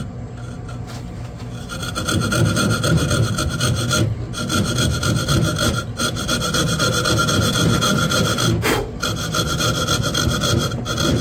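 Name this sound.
hand saw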